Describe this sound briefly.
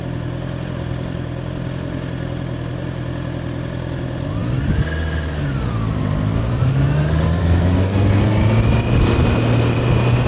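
2021 Honda CBR650R's inline-four engine running steadily at low revs.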